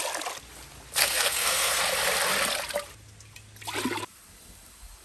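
Muddy, iron-oxide-laden water being scooped from a seep and poured: a light trickle, then a louder splashing pour lasting about two seconds, and a second, shorter pour a little later.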